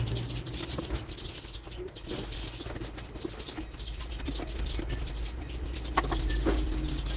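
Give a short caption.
Hands rustling and scraping among a truck's wiring harness and plastic connectors, with a few sharp clicks and knocks.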